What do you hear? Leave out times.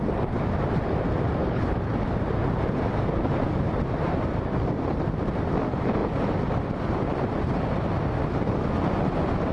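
Steady wind buffeting the microphone of a GoPro mounted on the outside of a moving vehicle, over the vehicle's road noise.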